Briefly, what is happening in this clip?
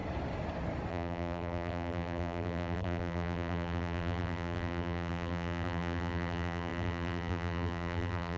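Steady low rumble and hum of a running escalator with station machinery behind it, growing slightly louder as it goes.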